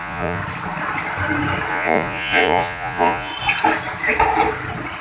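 Jackfruit pithas (rice-flour fritters) sizzling steadily as they deep-fry in oil in a pan. A spatula knocks and scrapes against the pan several times from about one and a half seconds in.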